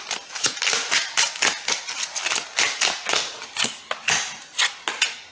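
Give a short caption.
Deck of tarot cards being overhand-shuffled between the hands.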